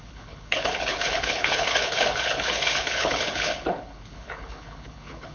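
Wire whisk beating a thin egg, oil and sugar batter in a mixing bowl: a rapid rattle of the wires against the bowl for about three seconds, starting about half a second in. It stops with a couple of light knocks.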